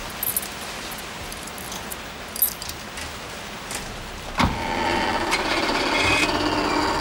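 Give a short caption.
A bunch of keys jangling, with small clicks as a key works the lock of an old front door.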